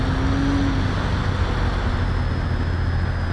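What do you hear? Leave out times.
Parkzone Sport Cub RC plane's electric motor and propeller running, heard from a camera on the plane, with air rushing past.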